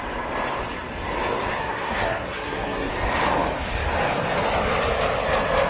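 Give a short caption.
Airbus A319 airliner's jet engines on landing approach, running steadily with a faint high whine.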